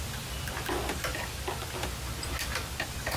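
Irregular light clicks and clinks of hand tools and metal parts as a small lawnmower engine is worked on by hand, over a steady low rumble.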